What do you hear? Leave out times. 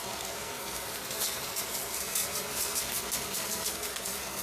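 Whole sardines cooking on aluminium foil in a pan, sizzling over a steady hum.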